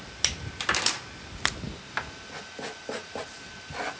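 Felt-tip marker drawing a run of short hatching strokes across paper, shading in a circle, the strokes coming in quick clusters through the seconds.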